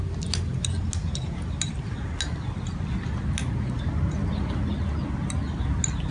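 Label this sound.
spoon and bowl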